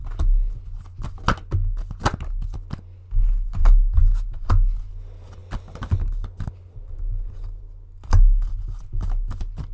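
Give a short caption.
Tarot cards being handled on a table, with irregular clicks and snaps of card edges over a steady low hum.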